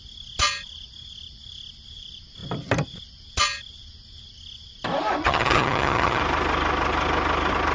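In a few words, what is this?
rooster, tractor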